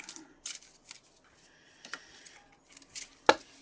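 Hard plastic trading-card holders being handled and set down: light rustles and taps, with two sharper clicks near the end.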